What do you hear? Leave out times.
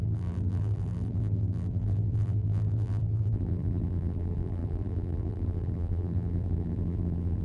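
Cabin drone of a turboprop airliner heard from a window seat, cut together from several moments.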